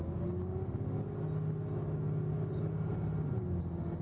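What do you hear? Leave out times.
Cummins ISL9 inline-six diesel of a Nova LFS city bus idling, heard from inside the bus, with two short runs of high repeated beeps.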